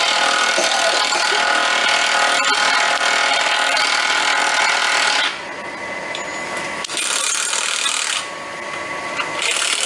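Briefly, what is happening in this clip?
Chainsaw cutting through tree branches.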